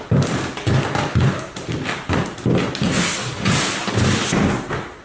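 Footsteps of 3D-printed flexible-filament shoes (white TPU and orange NinjaFlex) stepping, stamping and scuffing on a platform: a string of knocks, roughly two a second, with scraping scuffs between them that are loudest about two-thirds of the way through.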